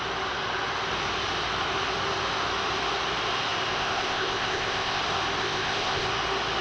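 Airbus A330's jet engines idling as it taxis in to the gate: a steady, even rush with a faint hum underneath.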